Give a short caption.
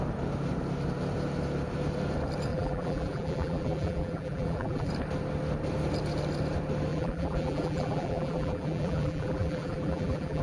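Motorcycle engine running at a steady cruising speed, with wind and road noise.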